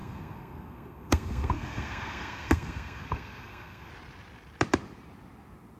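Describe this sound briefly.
Distant aerial fireworks shells bursting: about ten sharp bangs at irregular intervals, some in quick pairs.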